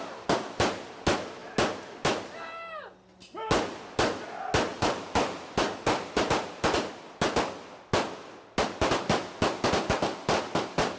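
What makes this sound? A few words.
gunfire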